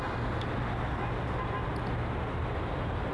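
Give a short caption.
City street traffic: a steady low rumble of passing cars.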